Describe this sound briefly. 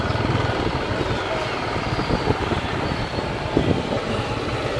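A vehicle engine running steadily while on the move, with road and wind noise.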